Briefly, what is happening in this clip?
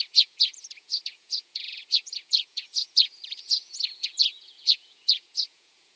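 Eurasian tree sparrow chirping.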